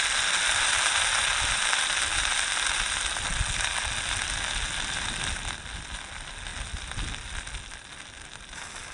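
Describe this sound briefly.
Potatoes and onions sizzling in butter in a cast iron skillet over a wood-fired stove, with a few light knocks of a wooden spatula stirring them.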